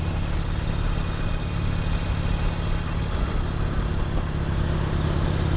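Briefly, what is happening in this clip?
Motorcycle engine running at a fairly steady note while riding, with a steady rush of noise over it.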